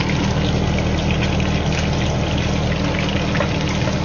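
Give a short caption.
Small whole fish frying in hot oil in a pan.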